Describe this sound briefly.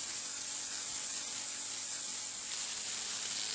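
Kärcher K3.550 pressure washer firing its rotating 'dirt blaster' jet onto concrete patio slabs: a steady hiss of high-pressure water spraying on stone as the grime is blasted off.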